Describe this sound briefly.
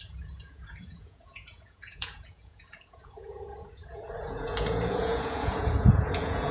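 A cat crunching dry kibble off stone tiles, heard as faint scattered clicks.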